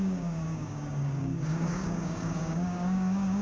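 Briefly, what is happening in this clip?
Vauxhall/Opel 2.5-litre XE four-cylinder race engine driven hard, heard from inside the rallycross Corsa's cabin. Its note climbs and drops again and again.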